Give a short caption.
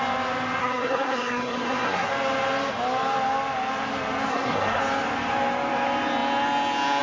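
Racing snowmobiles skimming across open water with their engines held at high revs in a steady drone.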